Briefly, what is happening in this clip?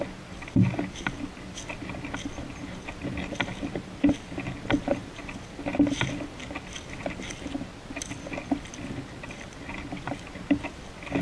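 Footsteps walking through dry fallen leaves, irregular crunches and rustles, with a few sharper knocks.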